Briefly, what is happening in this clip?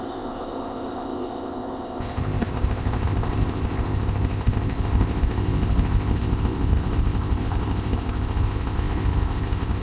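Helicopter flying overhead.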